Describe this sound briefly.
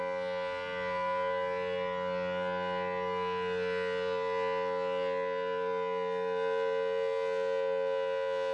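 Federal Signal Thunderbolt 1000T outdoor warning siren sounding a loud, steady tone during a test, holding its pitch throughout.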